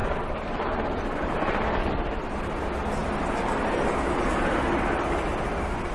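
Two Black Hawk helicopters flying over, a steady low rotor drone.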